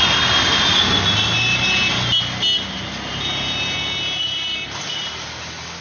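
Ride inside an auto-rickshaw in city traffic: the engine runs with a steady low drone while vehicle horns toot. About four and a half seconds in, the traffic noise drops away to a quieter hiss.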